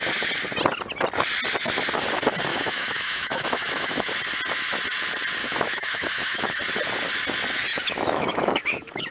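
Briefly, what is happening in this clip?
Electric leaf blower running: a loud, steady rush of air with a high motor whine.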